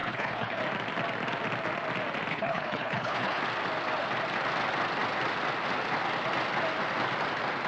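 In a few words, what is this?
audience applause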